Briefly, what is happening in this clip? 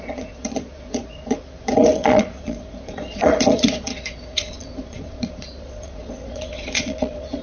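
Small screwdriver clicking and scraping as it unscrews a tiny screw from a camcorder's plastic lens assembly to take off its motor: many light irregular ticks.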